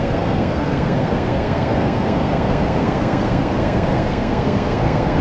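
Urriðafoss waterfall on the Þjórsá river, its falling and rushing water making a deep, steady, unbroken rush.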